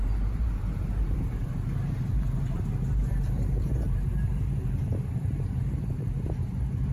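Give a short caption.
Car engine idling, a steady low hum, with brief voices in the background.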